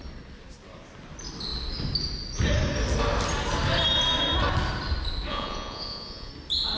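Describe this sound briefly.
Indoor volleyball rally in a gym: sharp slaps of the ball off hands and arms, short high sneaker squeaks on the hardwood floor, and players' shouts, all echoing in the large hall.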